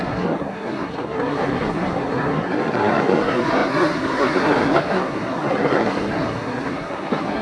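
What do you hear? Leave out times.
Skis sliding and carving down a groomed trail of spring snow, a continuous scraping hiss, mixed with wind rushing over the microphone.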